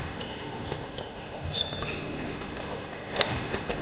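Badminton rally: rackets striking the shuttlecock, with the sharpest hit about three and a half seconds in, and short squeaks of court shoes on the hall floor.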